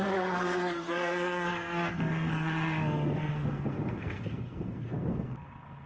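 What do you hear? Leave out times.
Off-road desert race trucks' engines revving hard as they run past, pitch rising and falling as they accelerate and lift.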